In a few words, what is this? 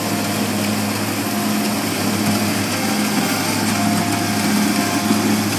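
combine harvester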